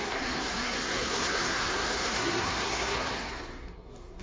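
Model train running on the track, its locomotive's small electric motor humming steadily with wheel noise, then dying away about three and a half seconds in as the train is brought to a stop.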